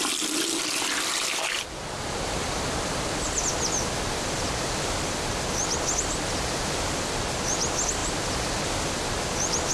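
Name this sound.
water tap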